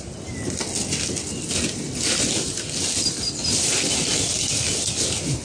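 Dry branches, twigs and leaf litter rustling and crackling as they are handled and dragged on the forest floor. There are small snaps throughout, and the rustling swells twice in the middle.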